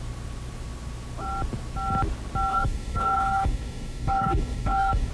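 Keypad tones of a handheld phone as a number is dialed: seven short beeps, each with a key click, the fourth held a little longer, and a pause before the last three.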